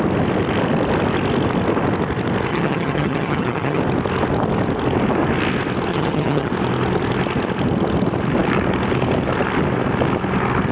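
Rutan Cozy III light aircraft's rear-mounted engine and pusher propeller running steadily at low power as it taxis.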